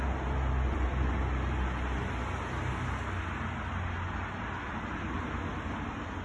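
Steady low rumble with a hiss over it, heaviest in the first two or three seconds, then easing a little.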